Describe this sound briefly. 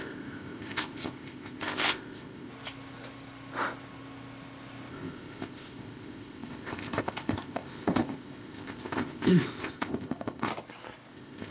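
Small plastic toys knocking and clattering in a plastic toy bin as a ferret rummages through it: scattered, irregular knocks.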